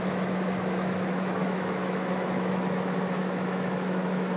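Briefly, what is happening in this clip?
2004 Peterbilt 387 semi truck's diesel engine running while parked.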